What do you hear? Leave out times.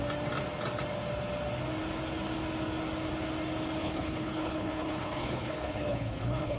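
Merlo P40.17 telehandler's diesel engine running at raised revs while the boom is worked, its pitch dropping and climbing back a few times.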